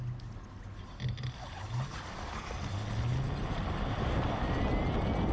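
Ninebot-Segway E200P electric moped riding, with wind and tyre rush that grows louder as it picks up speed. Near the end a thin electric-motor whine rises in pitch.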